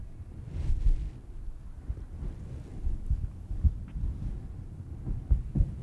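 Low, muffled thumps of footsteps and clothing rubbing on a clip-on microphone as a man walks over and kneels down, with a light click about four seconds in.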